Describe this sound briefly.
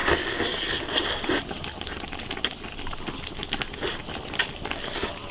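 Spicy fish-head and bullfrog soup bubbling in a large iron wok, a steady bubbling with many small pops, along with close eating sounds of chewing and chopsticks as rice is eaten from a bowl.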